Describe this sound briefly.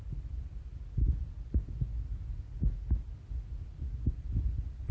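Wind buffeting the microphone: a low rumble broken by irregular dull thumps, about seven in all.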